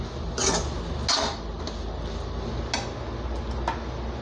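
Metal spatula scraping and knocking against an aluminium kadai while stirring a dry, crumbly egg and amaranth-leaf scramble, a few strokes about a second apart.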